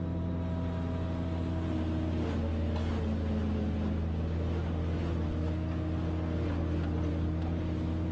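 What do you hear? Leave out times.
A motor running steadily.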